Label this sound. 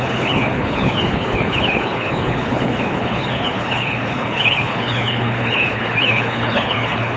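birds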